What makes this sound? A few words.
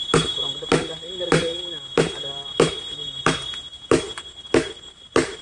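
chopping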